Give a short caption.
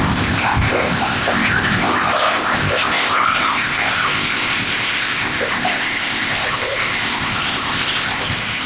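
Water running into a bathtub, a steady rush throughout.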